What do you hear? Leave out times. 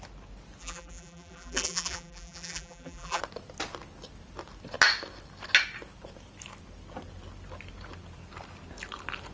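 A person biting and chewing cooked shrimp, with irregular sharp crunches and clicks of the mouth.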